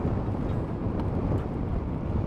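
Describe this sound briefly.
Steady wind noise on the rider's microphone over the running of a Yamaha Aerox 155 scooter's single-cylinder engine, holding a steady pace.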